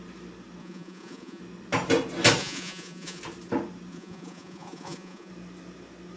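A short cluster of knocks and clatter about one and a half seconds in, then a single knock about a second later, over a steady low hum.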